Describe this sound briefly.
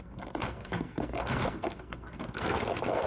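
Clear plastic snap-on lid of a takeout container being pried open by hand.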